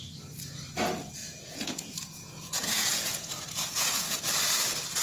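Feathers being pulled by hand from a dead chicken: irregular rustling, tearing strokes that grow denser and louder about halfway through.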